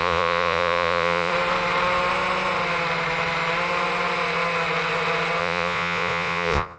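Brushless motors and three-blade propellers of a 5-inch FPV quadcopter (2306 1750kV motors, HQ 3x3x3 props) whining steadily at several pitches at once over a rush of prop wash. The sound cuts off suddenly near the end.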